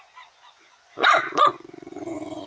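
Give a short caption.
A terrier barking in short volleys, about a dozen sharp barks in all, with low growling in the pauses between them.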